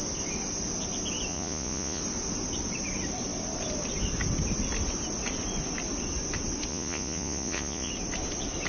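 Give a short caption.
Steady, high-pitched chorus of insects droning without a break, with a few faint bird chirps scattered through it.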